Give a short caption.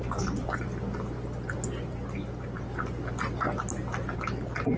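Domestic cat eating wet food from a bowl.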